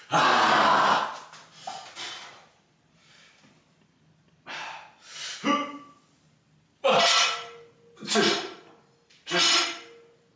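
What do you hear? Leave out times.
A man breathing out hard with each rep of barbell bent-over rows.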